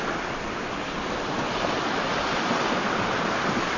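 A steady rushing noise, like surf or wind.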